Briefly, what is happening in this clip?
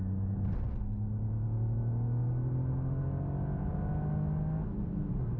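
Toyota GR Yaris's turbocharged three-cylinder engine under hard acceleration on track, rising in pitch.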